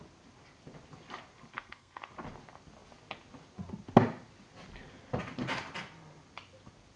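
Scattered clicks and knocks of things being handled at a table, loudest a single sharp knock about four seconds in, followed by about a second of rustling and clatter as a plastic soda bottle is picked up to drink.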